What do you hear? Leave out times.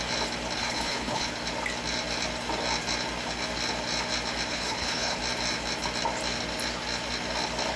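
Steady hum and water noise of a reef aquarium's running equipment.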